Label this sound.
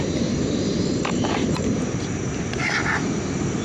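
knife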